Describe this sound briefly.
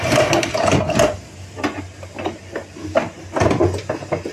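Canon G3060 inkjet printer running its power-on start-up routine.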